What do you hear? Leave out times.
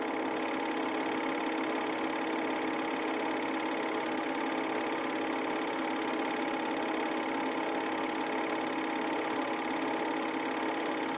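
Home-movie film projector running: a steady mechanical hum and whir with several fixed tones and no change in speed.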